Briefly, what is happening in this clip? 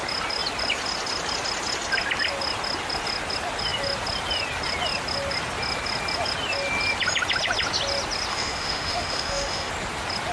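Insects chirping: a steady, evenly paced high chirp throughout.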